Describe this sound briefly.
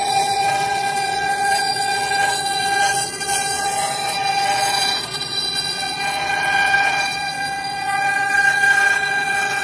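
Multi-spindle four-axis CNC wood router running, its high-speed spindles giving a steady high whine while the bits carve wood, with a shifting hiss of cutting over it.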